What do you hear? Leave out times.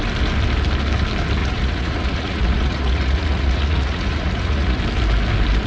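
A large wok of bopis stew sizzling and bubbling steadily on the stove, with a low hum underneath.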